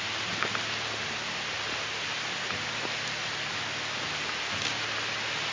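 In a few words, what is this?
water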